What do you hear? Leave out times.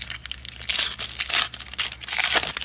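Foil-plastic wrapper of a football trading-card pack crinkling and tearing as it is worked open by hand, in repeated bursts with a few sharp clicks.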